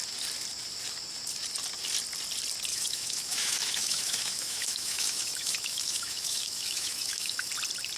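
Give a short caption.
Steady high-pitched insect chorus, a continuous shrill buzz.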